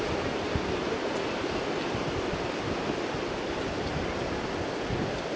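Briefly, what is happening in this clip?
Steady rushing wind noise across the camcorder microphone, with irregular low buffeting rumbles underneath.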